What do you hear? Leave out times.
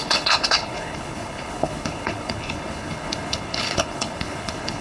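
Metal spoon stirring biscuit-crumb crust mix in a metal baking pan.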